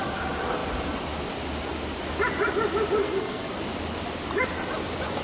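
Dog barking: a quick run of about six short barks a little over two seconds in, then a single bark a little over a second later.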